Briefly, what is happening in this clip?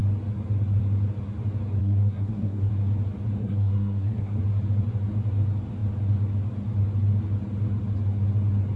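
Steady low electrical hum.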